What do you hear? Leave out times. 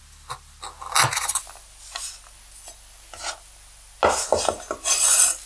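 Chef's knife cutting pancetta on a wooden cutting board: drawn slicing strokes that rasp through the meat and rind.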